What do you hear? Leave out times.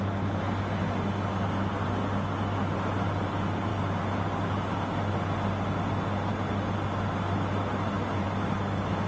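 Steady drone of an ATR turboprop cockpit on approach, its engines throttled back toward flight idle: an even rushing noise over a deep, unchanging hum.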